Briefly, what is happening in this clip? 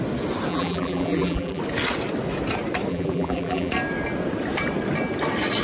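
Shallow river water running steadily over stones, broken by splashes and the clack of rocks as river stones are tossed aside and sifted by hand.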